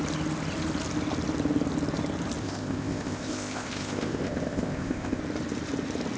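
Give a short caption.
Low, steady engine drone from a ship under way, its pitch slowly wavering, over wind and water noise.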